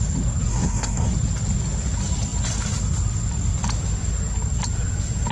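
Outdoor forest ambience: a steady low rumble and a thin steady high whine, with four sharp clicks or snaps in the second half. The snaps fit twigs and dry leaf litter under moving macaques.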